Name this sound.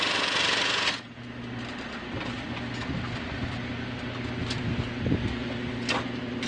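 sewing machine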